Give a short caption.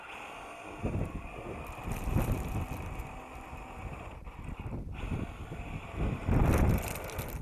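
An Axial SCX10 Honcho radio-controlled scale crawler's electric motor and gears whining as the truck climbs a loose sand bank, its spinning tyres throwing sand in uneven bursts of noise.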